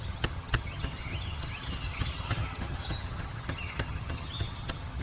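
Soft, irregular taps of two hands clapped together, the webs between thumb and index finger crossed and struck against each other as acupressure self-massage. Faint bird chirps and a thin insect trill sound behind them.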